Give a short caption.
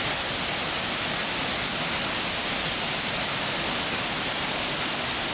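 Shiraito Falls' many curtains of water pouring into the plunge pool: a steady, even rush of falling water.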